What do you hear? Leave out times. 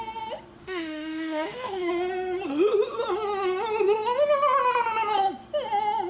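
A man imitating a dog's whimpering with his voice: two short high whines that slide downward.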